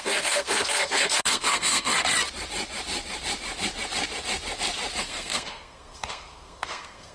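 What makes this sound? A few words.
hand saw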